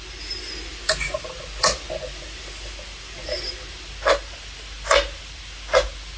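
About six sharp single clicks at uneven intervals from a model-motor magnet remagnetiser as its push button is pressed, each press pulsing the magnet of an old Airfix OO-gauge loco motor to restore its strength.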